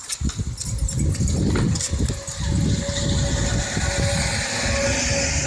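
Wind buffeting a phone microphone outdoors, with scattered handling clicks and a faint steady hum in the second half.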